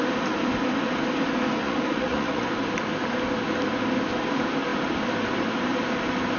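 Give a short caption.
A few faint clicks.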